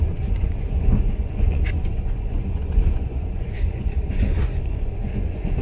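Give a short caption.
Passenger train running along the track, heard from inside the carriage: a steady low rumble with a few faint clicks scattered through it.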